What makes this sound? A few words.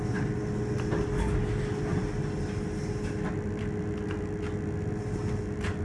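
elevator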